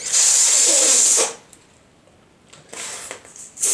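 Breath hissing through the neck of a small water balloon as it is blown up, in two loud bursts of about a second each: the first about half a second in, the second near the end.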